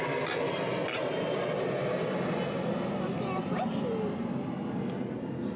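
Jet aircraft flying overhead: a steady, even noise that slowly fades, with a few faint clicks over it.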